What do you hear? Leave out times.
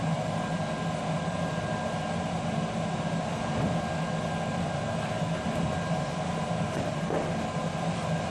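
A steady mechanical hum with a low drone and a few higher steady tones.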